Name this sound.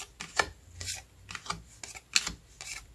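trading cards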